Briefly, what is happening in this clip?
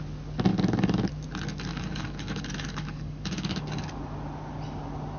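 Bursts of rapid light tapping and rattling as a metal screw set in a plastic 3D-printed pattern is rapped and wiggled to loosen the pattern from the packed foundry sand of the mould.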